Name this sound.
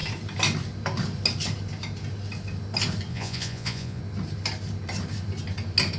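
stirring pot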